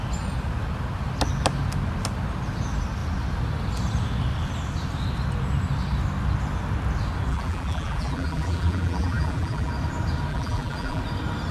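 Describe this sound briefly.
Black woodpecker striking its bill into a tree trunk.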